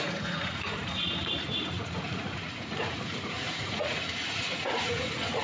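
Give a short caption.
Food sizzling in a pan while a spatula stirs it, knocking and scraping against the pan.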